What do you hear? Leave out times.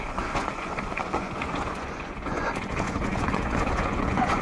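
Mountain bike descending a rooty dirt trail: tyres rumbling over the ground.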